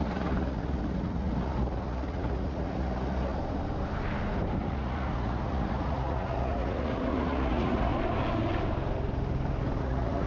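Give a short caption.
RAF Puma helicopter running.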